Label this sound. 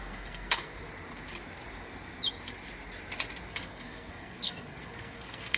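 seed finch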